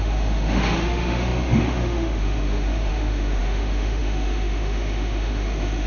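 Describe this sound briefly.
Caterpillar excavator's diesel engine idling with a steady low rumble.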